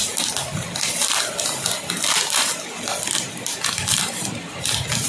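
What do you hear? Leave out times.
Plastic salt packet crinkling and rustling in the hands in a run of short, irregular crackles as it is squeezed and tipped to get salt out.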